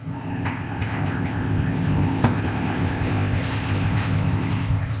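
A low, steady motor-like hum that grows louder after about a second, with one sharp click midway.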